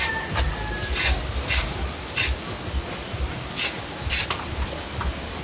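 Cut plastic bottle, shaped into a fringed flower pot, crinkling and rubbing against the hands as it is turned over: a handful of short rustles, roughly one every second or less.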